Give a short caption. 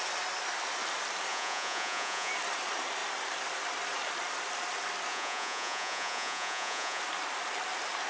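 A faint engine hum from the Land Rover Discovery 2 V8 on the dirt track.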